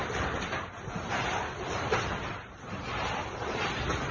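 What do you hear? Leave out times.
Wind buffeting a phone's microphone, a rushing noise that swells and fades in irregular gusts.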